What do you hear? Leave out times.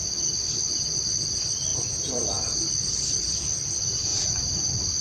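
A steady, high-pitched insect drone.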